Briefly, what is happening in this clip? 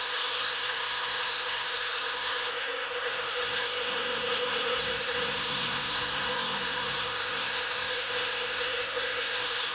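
Dremel rotary tool running steadily at high speed, grinding the cast iron of a cylinder head's intake port to gasket-match it. A constant high whine, dipping slightly in pitch now and then as the bit bites, over a gritty grinding hiss.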